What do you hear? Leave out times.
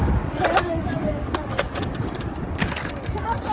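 City street traffic rumbling steadily, with snatches of voices now and then.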